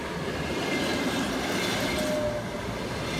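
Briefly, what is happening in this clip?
A train passing over the track at close range.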